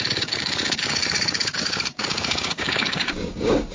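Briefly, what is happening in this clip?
Hand saw cutting through marine plywood in quick back-and-forth strokes.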